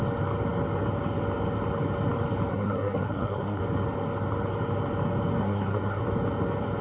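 Steady rushing noise of a Bunsen burner's blue flame heating a beaker of water just below the boil, at about 95 °C, with a faint, regular ticking.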